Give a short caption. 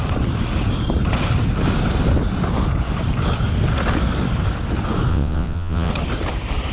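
Wind buffeting the microphone of a camera riding on a mountain bike descending a dirt singletrack, with tyre noise on the dirt and frequent clicks and knocks from the bike rattling over bumps.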